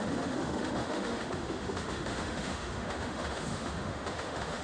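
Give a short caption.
A CN freight train's tank cars and gondolas rolling past: steel wheels rumbling steadily on the rails, with clacking from the wheels, swelling and easing slightly as the cars go by.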